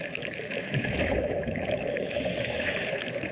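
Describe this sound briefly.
Air bubbling and gurgling out of helmet-diving helmets, heard underwater.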